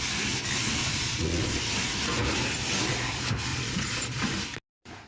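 A damp sponge scrubbing the plastic inside walls and floor of a microwave oven in uneven strokes, wiping off steam-softened grease stains. The rubbing cuts off suddenly about four and a half seconds in, leaving faint room tone.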